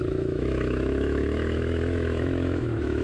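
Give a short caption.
Kawasaki KLX140 dirt bike's single-cylinder four-stroke engine running while riding, heard from on board.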